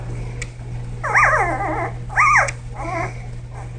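Newborn Labradoodle–Goldendoodle cross puppy whimpering: two loud, high squeals that rise and fall in pitch about a second apart, then a fainter third one.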